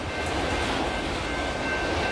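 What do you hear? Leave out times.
A long string of autorack freight cars rolls past at speed with steady wheel-on-rail clatter.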